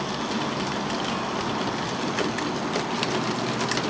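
OO gauge model goods train running past on its track: a steady rolling rattle of the wagons' small wheels, with scattered light clicks, over a low steady hum.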